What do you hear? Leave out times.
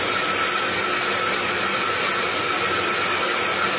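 Laser rust-removal cleaner firing on a rusty steel bar: a rapid buzzing crackle with a high, steady whine as the beam ablates the rust.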